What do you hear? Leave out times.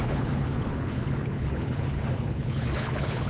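Wind buffeting the microphone over small sea waves washing in, with a steady low drone underneath throughout.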